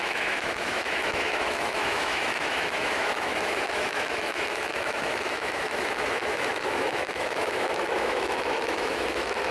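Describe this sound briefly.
Steady rain falling on a nearby surface, a continuous hiss and patter.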